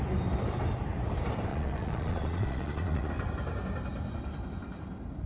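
Double-stack intermodal freight cars rolling past on steel wheels over the rails, a steady rail noise that fades near the end as the last cars go by and move away.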